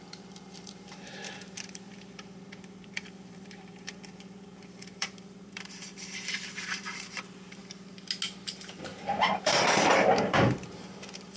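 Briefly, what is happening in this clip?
Thin plastic wrapping on a CD case being torn off and crinkled.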